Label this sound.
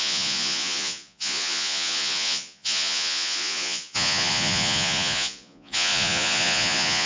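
spray gun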